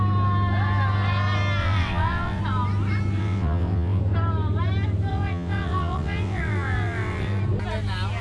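A tour-boat skipper talking into a handheld microphone, heard through the boat's loudspeaker, over the steady low hum of the boat's motor.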